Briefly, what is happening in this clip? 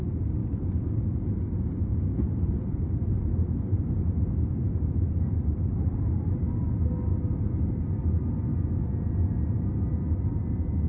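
Airbus A321 jet engines and airflow heard from inside the cabin through takeoff and initial climb: a loud, steady low rumble.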